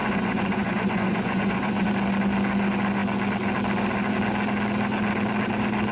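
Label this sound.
scooter engine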